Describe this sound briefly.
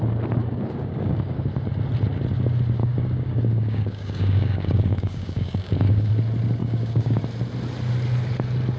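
Motorcycle engine running steadily while riding through shallow muddy floodwater, with water splashing and rushing around the wheels.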